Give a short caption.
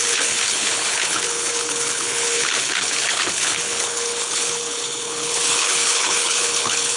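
Bissell upright vacuum cleaner running with a steady motor whine, its brushroll sucking up confetti, paper bits and clumps of hair from carpet. Frequent crackling and ticking as the debris is pulled in.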